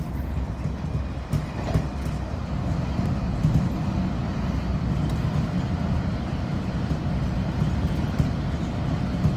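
Washington Metro (WMATA) Metrorail train running along its tracks, heard from inside the front car: a steady low rumble with a few faint clicks of the wheels over the rails.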